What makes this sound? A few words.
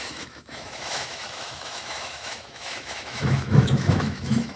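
food wrapper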